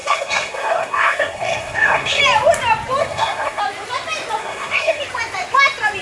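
Overlapping voices of people, children among them, chattering and calling out while playing in and around a swimming pool.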